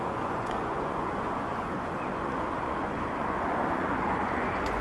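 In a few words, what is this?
ambient noise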